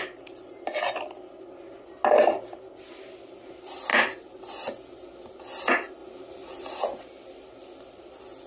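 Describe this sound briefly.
Kitchen knife slicing peeled single-clove garlic on a wooden cutting board.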